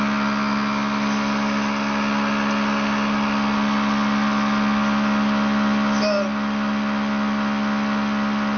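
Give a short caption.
Metal lathe running under power, taking a facing cut across a forged 8620 steel gear blank.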